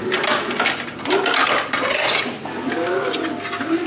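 Plastic parts of a stripped-down Krups espresso machine clicking and knocking as its upper plastic assembly is worked loose and lifted out, busiest in the first two and a half seconds.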